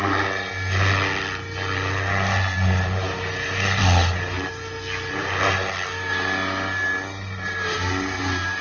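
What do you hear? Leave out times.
SAB Goblin Kraken electric RC helicopter with a three-blade main rotor in aerobatic flight.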